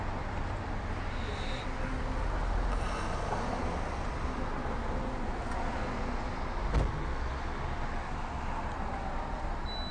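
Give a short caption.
Steady road-traffic noise, with an occasional short knock.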